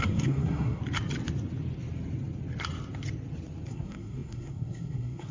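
A small plastic single-hole paper punch clicking as it is pressed through origami paper: several sharp clicks at uneven intervals, with a steady low hum behind.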